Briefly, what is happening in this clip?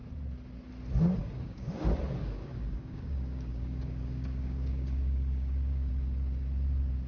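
Bentley Continental GT's 6.0-litre twin-turbocharged W12 engine starting up.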